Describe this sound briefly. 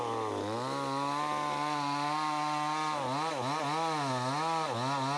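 Chainsaw running hard while cutting through a standing tree, its engine pitch wavering and dipping again and again as the chain bites into the wood.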